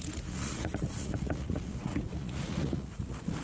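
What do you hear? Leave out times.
Handling noise from a fly rod with a camera mounted by the reel: line pulled through the fingers and hands moving on the rod, irregular scrapes, rustles and small knocks.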